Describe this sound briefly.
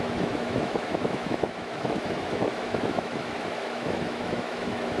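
Electric fan with a chrome wire grille running steadily: an even rush of air over a low steady hum, with an uneven low fluttering through it.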